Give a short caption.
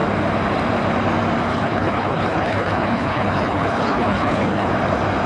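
Steady engine rumble and hum of a passing general cargo ship's diesel.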